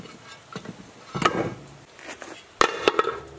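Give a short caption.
Irregular knocks and metal clanks of old tractor wheel rims and parts being worked and handled, about a dozen separate hits.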